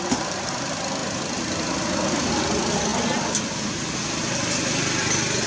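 Indistinct background voices of people talking over a steady outdoor rumble, with one sharp click about a third of a second in.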